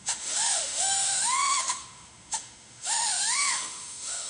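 FPV racing quad's brushless motors (iFlight XING 2207 1800kv) and props whining, the pitch rising and falling several times as the throttle is punched and eased during flips and rolls. Two short sharp clicks are also heard.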